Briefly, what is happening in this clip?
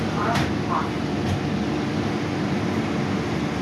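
Cabin sound of a 2015 Gillig 29-foot hybrid bus under way.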